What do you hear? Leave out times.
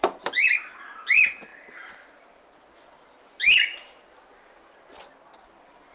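A bird calling.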